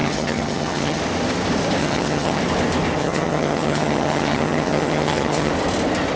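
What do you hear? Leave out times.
Cab noise of an Alco WDM-3A diesel locomotive on the move: the engine running and the wheels clattering over rail joints.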